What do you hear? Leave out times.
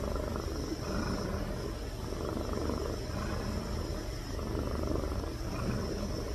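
A domestic cat purring faintly while being stroked on the chin: a soft low rumble that swells and fades in slow waves.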